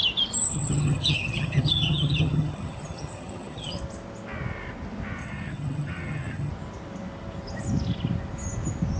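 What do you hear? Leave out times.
A European robin singing high, thin, varied phrases.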